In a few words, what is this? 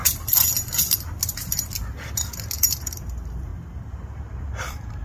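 dog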